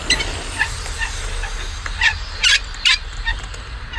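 Handle of a frost-free outdoor hose tap squeaking as it is turned open: about ten short, high squeaks at uneven spacing.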